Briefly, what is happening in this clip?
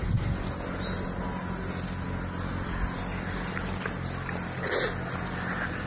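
Steady high-pitched drone of insects.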